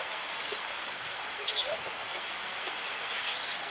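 Bush ambience with bird calls: a short rapid trill less than a second in, a couple of sharp chirps a little later and more chirps near the end, over a steady hiss and a faint high insect whine.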